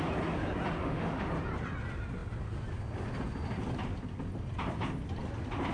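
Mine-train roller coaster running along its track: a steady low rumble of the cars and wheels, with a few short clacks about four and a half seconds in.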